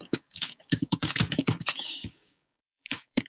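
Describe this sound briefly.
Computer keyboard typing.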